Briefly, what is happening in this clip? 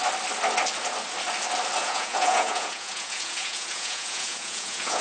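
Heavy rain pouring on trees and foliage, a dense steady hiss.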